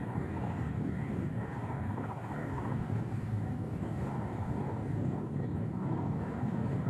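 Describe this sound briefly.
Steady road noise of moving vehicles, engines and tyres, with wind rushing over the microphone, heard from a vehicle driving alongside a pickup truck.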